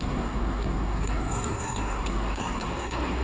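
Small tactile pushbutton on a breadboard clicking as it is pressed and released repeatedly, about ten short sharp clicks at uneven intervals. A faint high-pitched tone sounds briefly near the middle.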